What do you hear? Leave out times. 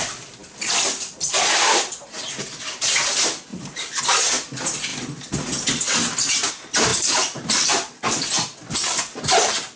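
Plastic stretch wrap over a cardboard box rustling and crinkling as hands rub and smooth it down, in quick, irregular bursts.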